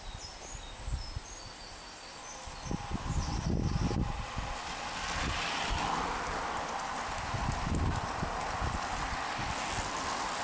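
Road bicycles passing close, with a steady hiss of tyres on tarmac from about five seconds in. Gusts of wind hit the microphone, and short high chirps sound in the first half.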